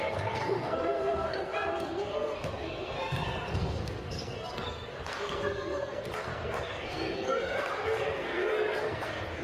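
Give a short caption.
Basketball game in an echoing gymnasium: the ball bouncing on the wooden court, with voices of players and onlookers shouting and calling all through.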